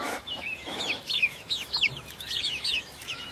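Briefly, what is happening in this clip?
Five-week-old bantam Wyandotte chicks peeping: a steady scatter of short, high chirps.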